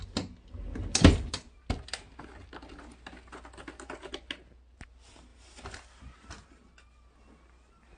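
A cat clawing a corrugated-cardboard scratcher, a rapid run of rasping, clicking scratches, done in excitement as a greeting. One loud thump about a second in.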